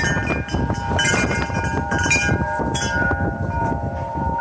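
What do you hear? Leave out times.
Wind chimes ringing in gusty wind, their held tones struck again and again, with wind rumbling on the microphone.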